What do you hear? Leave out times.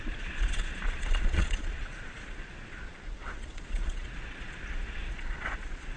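Helmet-mounted camera audio of a mountain bike descending a dirt trail: wind buffeting the microphone, tyres running over dirt and the bike rattling over bumps, with sharper knocks now and then.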